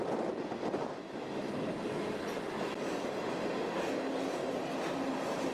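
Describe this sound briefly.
Freight train rolling at speed, heard from aboard one of its cars: a loud, steady rumble and rattle of the wheels on the rails, with a few sharper clacks.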